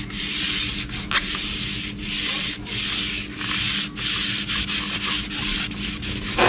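Ceramic-coating applicator pad rubbed back and forth over the face of an alloy wheel, a scrubbing hiss in repeated strokes.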